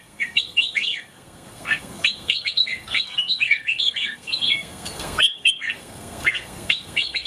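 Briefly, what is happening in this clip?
Young red-whiskered bulbul singing.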